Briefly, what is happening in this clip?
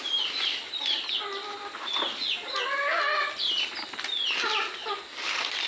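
Desi (country) chickens clucking and calling, many short calls that slide downward, repeating throughout.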